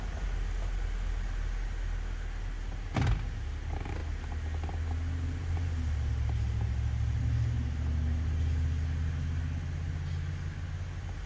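Thunder: a single sharp crack about two and a half seconds in, followed by a low rolling rumble that lasts several seconds and then fades.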